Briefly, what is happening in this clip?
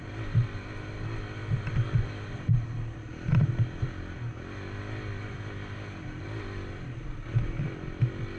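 Dirt bike engine running under the rider as it climbs and falls in pitch with the throttle over a rough trail, with frequent short sharp knocks and clatter.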